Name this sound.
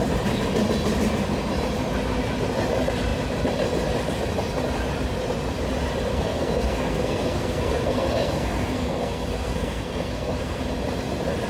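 freight train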